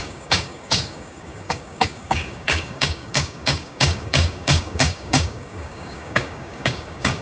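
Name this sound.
hammering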